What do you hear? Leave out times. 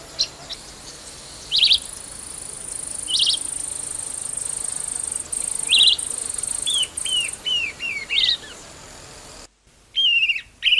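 Narrow-billed woodcreeper singing: repeated quick series of sharp whistled notes that fall in pitch.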